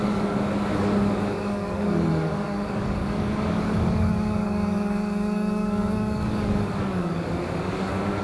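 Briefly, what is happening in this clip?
XK X380 quadcopter's motors and propellers droning, heard through its onboard camera.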